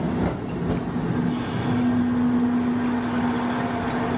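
A train running in along the platform close by: a steady engine hum with a light click from the wheels about once a second.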